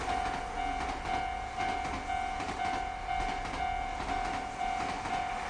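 Japanese railroad crossing alarm ringing on and off about twice a second, over the rumble and clatter of a passing electric train.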